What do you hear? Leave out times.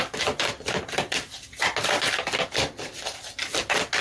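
Tarot deck being shuffled by hand: a rapid, uneven patter of cards clicking and slapping against each other.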